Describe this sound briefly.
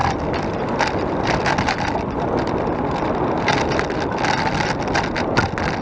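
Steady wind noise on the action camera's microphone while riding a bicycle, mixed with passing road traffic, with frequent short knocks and rattles as the bike runs over the path.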